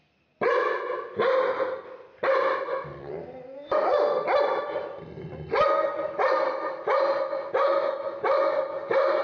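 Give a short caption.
A large Labrador-type dog barking over and over.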